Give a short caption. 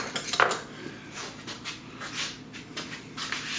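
Hands disassembling a Stihl MS462 chainsaw: metal and plastic parts clicking and clinking against the housing.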